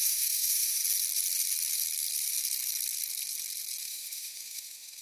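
Clockwork motor of a vintage tin wind-up toy running, a high, steady whirring buzz from its spring-driven gears. It fades gradually as the spring runs down and has almost died away by the end.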